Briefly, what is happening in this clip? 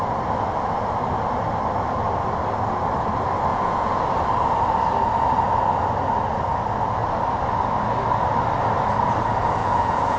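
Kyoto Municipal Subway Series 50 train heard from inside a passenger car, running at a steady pace: a continuous rumble and roar of wheels on rail that holds an even level throughout.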